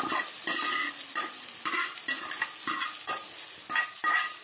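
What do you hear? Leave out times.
A steel ladle scraping and knocking against a metal kadhai as a hot tomato-onion tadka is spooned into a pot of sambar, over a steady sizzle of hot oil.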